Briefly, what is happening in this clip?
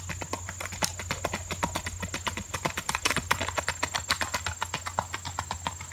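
Hoofbeats of a single-footing stallion moving fast on a gravel road in a quick, even four-beat gait.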